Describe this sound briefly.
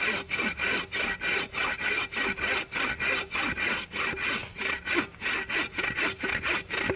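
Metal-framed folding bow saw cutting through a log in quick, even back-and-forth strokes.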